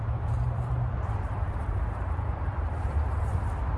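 Steady low rumble of distant highway traffic, with faint rustling as a dried pepper plant is pulled up out of the garden soil.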